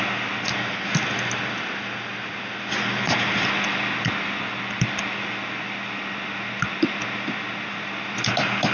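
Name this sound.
computer keyboard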